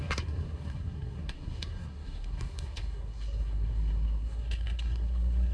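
Spoons and forks clicking and scraping against ceramic plates in a run of short sharp clicks, over a steady low rumble that swells about two-thirds of the way through.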